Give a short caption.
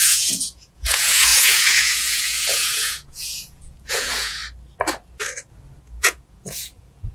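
Kinetic sand being pulled out of a plastic mould and crumbled by hand: several long stretches of rustling hiss.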